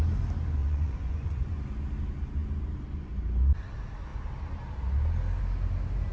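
Road and engine rumble from inside a moving car, a steady low drone that changes abruptly about three and a half seconds in.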